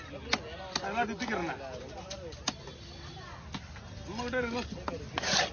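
A heavy fish-cutting knife scraping scales off a trevally and chopping on a wooden log block, giving a few scattered sharp knocks, with voices talking alongside.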